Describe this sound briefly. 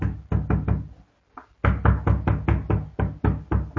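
Cleaver knocking lemongrass stalks against a plastic cutting board to bruise them: a series of sharp knocks, a few spaced strikes first.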